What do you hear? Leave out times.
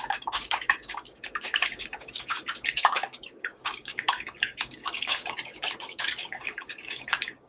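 Red silicone-coated whisk beating an egg mixture in a glass bowl.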